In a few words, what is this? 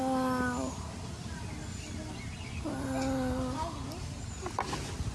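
animal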